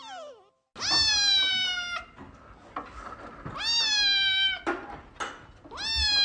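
Kitten meowing three times, each meow long (about a second), rising at the start and then held with a slight fall at the end.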